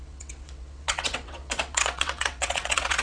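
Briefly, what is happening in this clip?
Typing on a computer keyboard in quick runs of keystrokes broken by short pauses, over a steady low hum.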